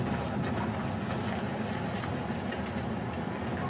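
Steady engine and road rumble of a car driving, heard from inside the cabin.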